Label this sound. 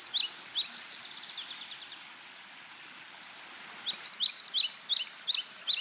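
bird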